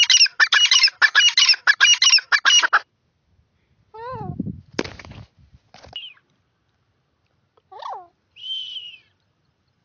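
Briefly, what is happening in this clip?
Grey francolin (grey partridge) calling.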